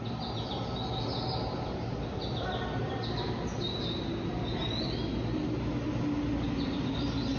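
Tokyu 3000 series electric train (set 3104F, Toshiba IGBT VVVF inverter) running in and braking. Its inverter whine appears in the second half and falls in pitch as the train slows. Short high squeals come and go over a steady rumble that grows louder.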